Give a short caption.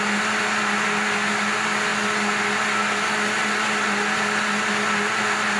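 Cadence Robust 1000-watt blender running steadily at speed, blending chunks of fruit with milk into a smoothie.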